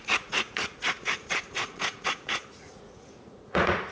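Salt being dispensed over a dish of raw chicken pieces in about eleven quick strokes, roughly four a second, stopping near three seconds in. One sharp knock just before the end.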